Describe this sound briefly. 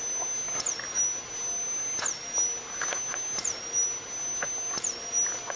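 High-pitched whine from a Wheelock WS-24VDC strobe's flash-charging circuit.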